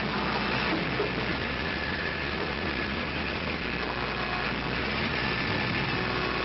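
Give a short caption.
Steady drone of heavy forging-press and manipulator machinery running, a low hum under a dense hiss with no hammer blows.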